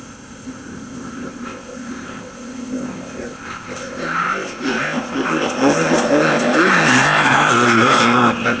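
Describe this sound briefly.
Off-road race car's engine approaching on a dirt course, its revs rising and falling over and over as it crosses whoops, getting louder as it nears.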